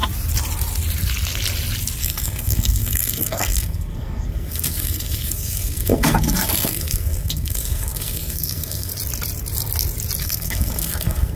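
Water trickling and dripping from a plastic watering can onto garden soil, with a single knock about six seconds in.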